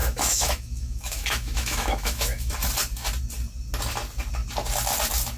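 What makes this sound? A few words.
candy packet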